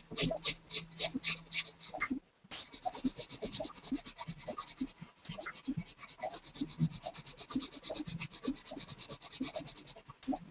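Coloured pencil scratching back and forth on drawing paper while shading: slower strokes for about two seconds, then after a brief break a fast, even run of short strokes with one short pause.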